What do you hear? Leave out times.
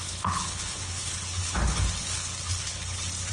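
Onion and diced lamb heart and kidneys sizzling steadily as they fry in lamb fat and ghee.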